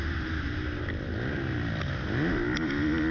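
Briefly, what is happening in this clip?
Motocross bike engine heard from the rider's helmet camera, its pitch climbing and falling again and again as the throttle is worked through gears and corners.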